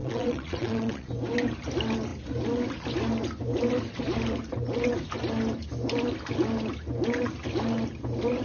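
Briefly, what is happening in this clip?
Consul CWE13AB 13 kg top-load washing machine agitating at agitation level 4: water and clothes slosh in a quick, steady back-and-forth rhythm, with the motor's hum pulsing at each stroke of the agitator.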